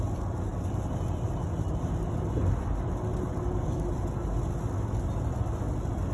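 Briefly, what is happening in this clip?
Steady, low road rumble inside a car's cabin at expressway speed on a rain-wet road: tyre and engine noise.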